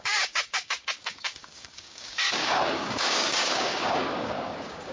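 A quick run of about eight duck quacks, then a volley of shotgun fire: three shots within about a second, the last two the loudest, shot at ducks over the decoys.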